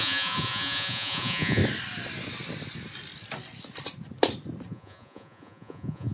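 Angle grinder with a heavy-duty wire brush wheel scouring old paint off a welded metal headboard frame, then switched off and winding down over a couple of seconds. A few light knocks follow as it is set down.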